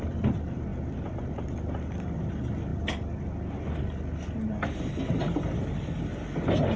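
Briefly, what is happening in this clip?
Steady low rumble of a double-decker bus's engine and running gear, heard from the upper deck, easing as the bus slows to a stop.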